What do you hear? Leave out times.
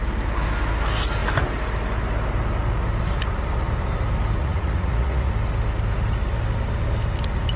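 Heavy diesel engine of a forestry machine running steadily at constant speed.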